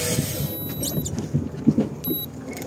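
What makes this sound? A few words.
electric reel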